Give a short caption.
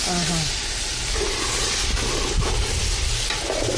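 Country chicken pieces sizzling in hot oil in a large metal pot while a metal spoon stirs them, with a few sharp clinks of the spoon against the pot.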